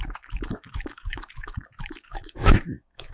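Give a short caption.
Shiba Inu chewing a piece of chicken nugget with scattered soft crunches and clicks.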